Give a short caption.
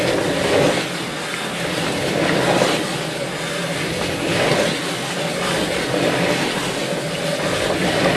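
Spirograph-style drawing machine with wooden gear discs running.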